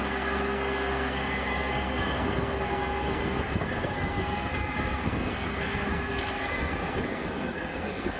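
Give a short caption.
Case IH Maxxum 140 tractor's six-cylinder diesel engine running steadily under load while pulling a drag harrow.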